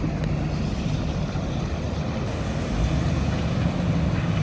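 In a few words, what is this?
car engine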